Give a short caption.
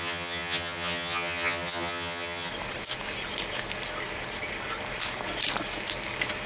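Cat licking paste treat from a squeezed tube held to its mouth.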